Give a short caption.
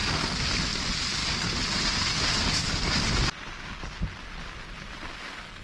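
Strong wind gusting against a tent.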